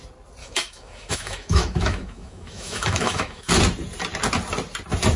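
A crinkled foil insulated box liner and plastic-wrapped meat packs being handled: scattered crinkles, rustles and light knocks, the sharpest about three and a half seconds in.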